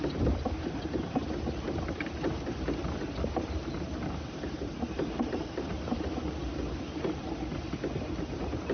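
Electric golf cart rolling along, with a steady hum and many small rattles and ticks from the cart over the bumps.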